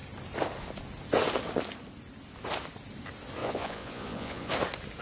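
Slow footsteps on the leaf-strewn ground of a creek bed, about one step a second, over a steady high-pitched drone of insects.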